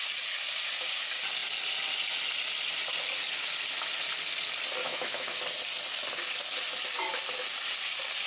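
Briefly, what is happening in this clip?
Hot oil sizzling in a frying pan. It starts gently around frying garlic and dried chilies, with a few clinks and knocks.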